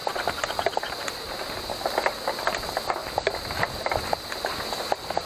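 Mountain bike rolling downhill over a rough dirt trail, its frame and parts rattling with many quick, sharp knocks over the bumps, against a steady high hiss.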